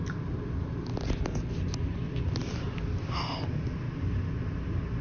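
Phone microphone handling noise: a steady low rumble with scattered light scrapes and clicks as the phone is held close and moved against bedding.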